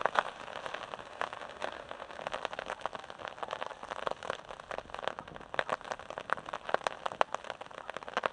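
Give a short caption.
Minced pork frying in a wok over a wood fire: a steady sizzle with many sharp crackles and pops, and a spatula scraping and clacking against the pan as it is stirred.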